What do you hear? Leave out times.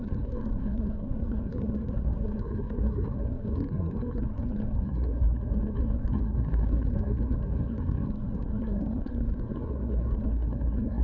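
Snowmobile engine running steadily as the machine travels along a snowy trail.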